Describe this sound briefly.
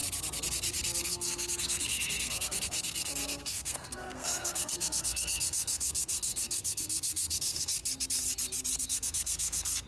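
Rapid back-and-forth rubbing of 1000-grit sandpaper on a refrigerator compressor's metal valve plate, scouring the valve seats clean so the valves can seal and work again.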